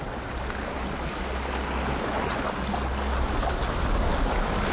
瑞芳區南雅奇岩, New Taipei City - In the rocky coast
In the rocky coast, Sound wave
Sony PCM D50
Ruifang District, 北部濱海公路